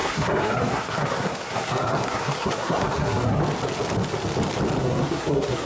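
Thunder rumbling close by: a low roll that builds about half a second in and rolls on for several seconds, over steady heavy rain.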